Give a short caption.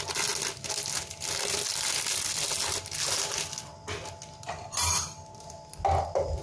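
Thin plastic bags crinkling and rustling as they are handled and opened.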